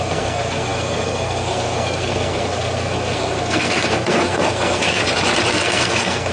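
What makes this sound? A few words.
computer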